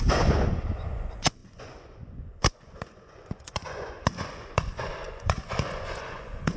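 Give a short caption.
Shotgun fire on a driven pheasant shoot.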